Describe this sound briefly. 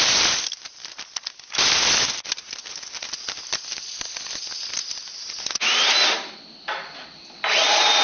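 Power tools working 2x4 framing lumber: a cordless drill driving screws in short bursts, with a few brief saw cuts.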